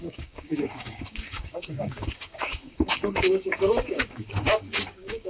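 Footsteps of people walking on the stone floor of a limestone catacomb tunnel: a run of irregular sharp clicks and scuffs, with indistinct voices in the background.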